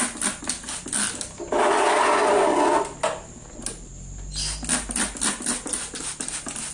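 Plastic trigger spray bottle squirted again and again in quick succession, short hissy squirts about four or five a second, misting detergent water onto a desk fan's grille. A louder burst of noise lasting about a second comes about two seconds in.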